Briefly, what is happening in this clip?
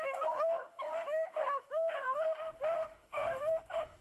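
A pack of beagles baying together in full cry, as hounds do when running a rabbit's scent.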